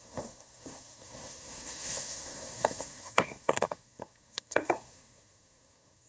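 A few soft footsteps on the floor, a brief rustle, then a quick cluster of sharp clicks and knocks with short ringing tones, as of something hard being handled at close range.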